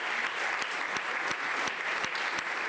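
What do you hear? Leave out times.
Large audience applauding: dense, steady clapping from many hands.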